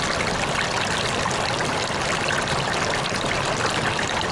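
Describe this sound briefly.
Aquarium water trickling and splashing steadily as it circulates, with small scattered pops.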